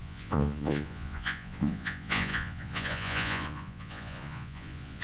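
Irregular metal clunks and clatters of a suspension lift block and hardware being worked into place on a pickup's rear leaf-spring perch. The loudest knock comes about half a second in, over a low steady hum.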